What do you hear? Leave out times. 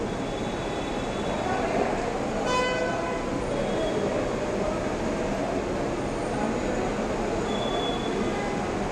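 Loud, steady outdoor bustle of traffic and crowd voices.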